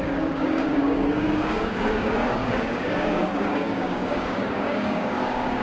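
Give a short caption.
Engines of a pack of street stock race cars running hard on a dirt oval. Several engine notes overlap, their pitches drifting up and down as the cars race past.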